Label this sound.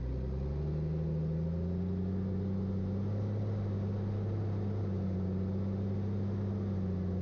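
tractor engine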